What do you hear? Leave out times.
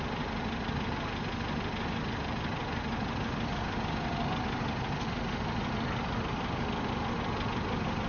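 Steady, even engine hum of idling motor vehicles.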